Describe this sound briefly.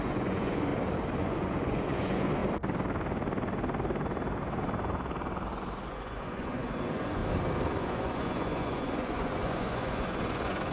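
Helicopter running.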